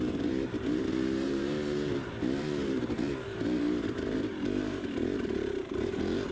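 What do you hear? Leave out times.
2019 KTM 300 XC two-stroke dirt bike engine, its revs rising and falling again and again as the throttle is worked on the trail.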